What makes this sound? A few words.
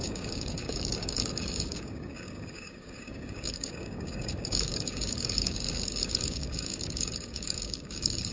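bicycle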